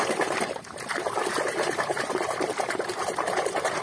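Water sloshing and splashing as a hand swishes rapidly through a basin of frothy, muddy water, a busy run of small splashes without a break.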